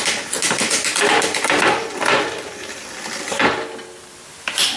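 Bicycle rear drivetrain clicking: the chain running over the rear cassette cogs and through the rear derailleur, a rapid string of clicks with a few louder single clicks. The derailleur is shifting cleanly now that the cable tension has been raised with the barrel adjuster.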